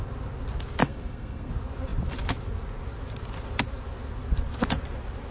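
Honey bees buzzing in a steady low hum around an opened hive, with several sharp clicks about a second apart.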